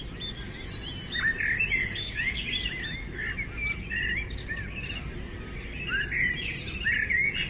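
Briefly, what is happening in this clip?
A chorus of small songbirds chirping and singing together: many short, quick, high-pitched twittering calls overlapping, growing louder and softer in waves.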